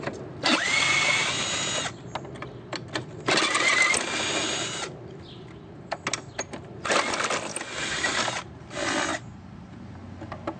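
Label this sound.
power drill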